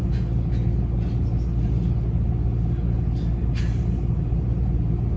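Steady low rumble of room background noise, with two or three faint brief clicks.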